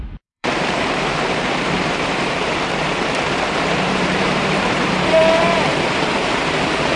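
Heavy rain pouring onto a paved plaza, a steady hiss. It opens on the fading end of a deep rumble, and a short wavering tone cuts through about five and a half seconds in.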